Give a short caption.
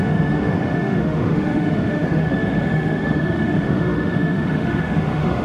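Cabin noise of a 2001 Eurocopter EC120 Colibri helicopter in cruise flight: a steady turbine whine with several high tones over a constant rumble from the engine and rotors.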